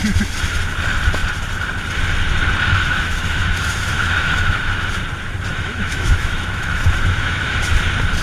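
Downhill mountain bike rolling fast over a dirt trail, heard through a helmet camera: wind buffeting the microphone over a constant rumble of tyres and frame, with scattered knocks from bumps and one hard thump near the end.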